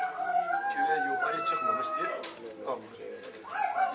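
A person wailing in grief: one long, held, quavering cry that slowly falls, then a fresh cry rising near the end.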